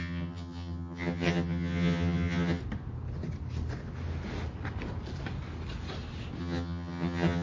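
A large cardboard box being handled and opened on a table: cardboard scraping and rustling, with a number of short knocks as the box is shifted and its top lifted.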